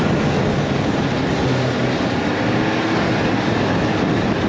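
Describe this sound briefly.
A vehicle engine running under way, its pitch rising and falling as the revs change, over a steady rush of noise.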